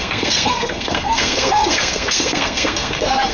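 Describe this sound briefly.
Bernedoodle and Goldendoodle puppies whimpering and whining: many short rising-and-falling cries overlap all through.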